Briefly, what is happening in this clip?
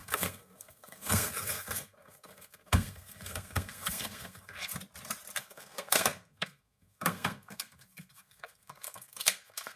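An action figure's clear plastic blister packaging being handled and pulled open by hand: irregular crinkling and crackling with many sharp clicks and a few louder snaps.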